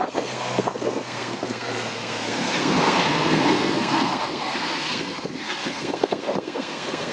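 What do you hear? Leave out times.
Aircraft engine noise from an ATR 72-600 twin-turboprop airliner's engines and propellers on final approach.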